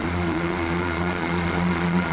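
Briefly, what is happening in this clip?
Class 158 diesel multiple unit pulling away and passing close by, its underfloor diesel engines running under power with a rising whine.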